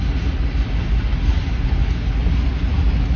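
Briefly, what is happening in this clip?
Freight train of covered hopper cars rolling through a grade crossing: a steady low rumble of wheels on rail.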